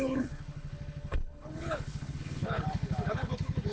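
A small engine running with a rapid, even pulse that grows louder about two and a half seconds in, with one sharp knock about one and a half seconds in. Men talk over it.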